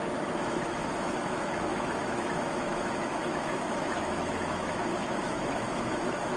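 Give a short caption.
Olive oil bubbling and sizzling around shrimp and squid in a small dish as the cazuela simmers: a steady sizzle with small pops.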